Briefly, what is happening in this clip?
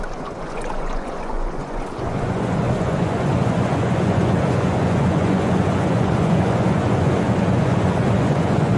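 Loud, steady rushing noise like static or rushing water, starting suddenly.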